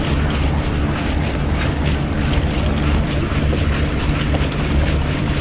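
Spinning reel being cranked to bring in a hooked fish, over a steady low hum.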